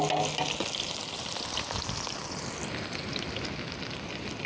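Sliced onions sizzling steadily as they fry in hot ghee and oil, with a few sharp clicks at the start as they are tipped in.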